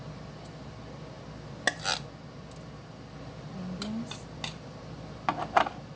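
Kitchen handling noise: a few sharp knocks and clinks as a tin can of green beans is handled and set aside on the counter, two about two seconds in and the loudest pair near the end, over a low steady hum.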